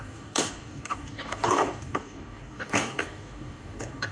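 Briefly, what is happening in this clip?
Irregular clicks, taps and scratches of a pen and paper on a plastic drawing board as a capuchin monkey scribbles in a notebook.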